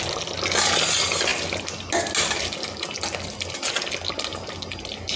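A handful of seasoning dropped and worked by hand into a steel pot of cooking tomatoes. A soft pouring hiss comes about a second in, and a few sharp clinks against the pot come around two seconds in and again near the end.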